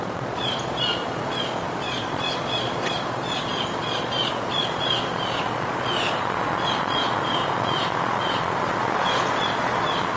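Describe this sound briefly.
Small birds chirping.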